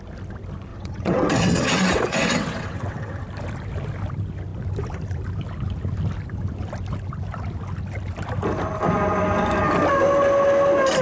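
SEA-PRO electric anchor winch on a boat's bow. A loud rattling clatter comes about a second in as the Bruce anchor is let go from the bow roller. From about eight and a half seconds in, the winch motor whines steadily as it hauls the anchor rope back in, with a couple of clunks near the end as the anchor comes up to the roller.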